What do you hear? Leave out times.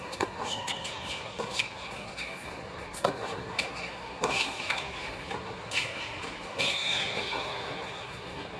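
Tennis rally on an indoor hard court: sharp pops of racket strikes and ball bounces, with rubber-soled tennis shoes squeaking on the court surface.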